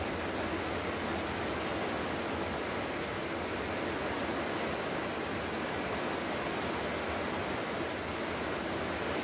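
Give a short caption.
Heavy rain falling in a steady downpour, a loud, even hiss with no let-up.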